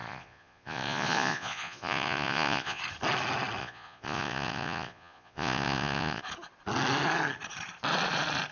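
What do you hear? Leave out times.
Schipperke growling with a plush pillow in her mouth.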